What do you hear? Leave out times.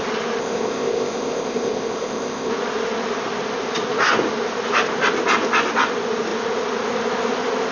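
Honey bees buzzing steadily, the dense hum of a whole colony on open comb.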